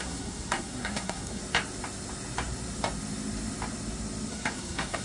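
Steady low hum of a running VRF air-conditioning outdoor unit, with about eight irregular light clicks and taps over it.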